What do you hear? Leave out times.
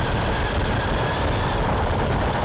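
Racing truck running on the course, heard from its onboard camera: a constant, heavily overloaded rumble and rush of motor and running gear, with a faint whine that rises and falls in pitch.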